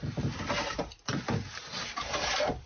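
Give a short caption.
Split firewood being loaded into the firebox of a brick sauna stove: irregular wooden knocks and clunks as logs hit each other and the firebox, some sharp and loud, with short pauses between.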